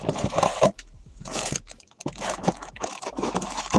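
Wrapped trading-card packs and their cardboard box being handled, a crinkling rustle with sharp clicks in three bursts as the packs are pulled out and set down.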